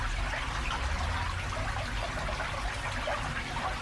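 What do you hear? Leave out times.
Shallow river trickling and babbling over its bed between concrete channel walls. Under it runs a steady low rumble of road traffic from a busy road and bridge over the river.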